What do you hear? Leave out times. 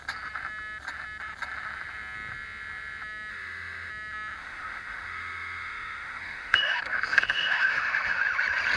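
Onboard sound of a radio-controlled rock racer's electric drive, heard from a camera on the chassis.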